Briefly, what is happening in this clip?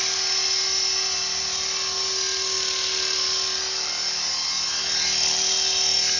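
Radio-controlled model helicopter in flight: a steady high motor whine over the hum of the rotor blades. The pitch sweeps up and down a couple of times as it manoeuvres.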